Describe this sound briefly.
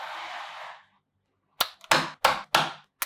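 Small magnetic balls snapping together.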